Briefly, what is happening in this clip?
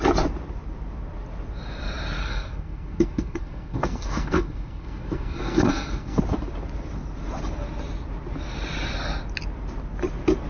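Handling of a boxed Funko Pop vinyl figure in a hard clear plastic protector case: scattered sharp clicks and knocks of the plastic as it is picked up and turned over.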